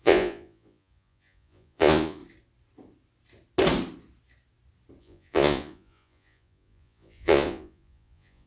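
Feet in sneakers landing squat jumps on a wooden floor: five heavy thuds, evenly spaced, one about every two seconds.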